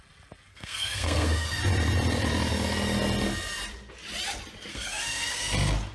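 LEGO Mindstorms robot's drive motors and gears whirring as it drives across the mat, in two runs, each rising in pitch as it speeds up.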